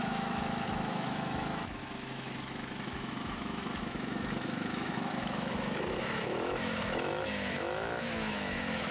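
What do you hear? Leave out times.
Honda ATC110 three-wheeler's small single-cylinder four-stroke engine running steadily.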